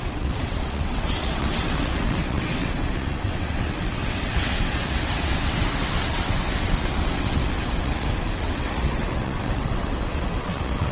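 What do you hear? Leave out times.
Freight train of ethanol tank cars rolling past, steel wheels running on the rails with a steady low rumble.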